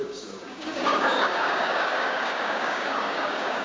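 Audience applauding, starting suddenly about a second in and holding steady.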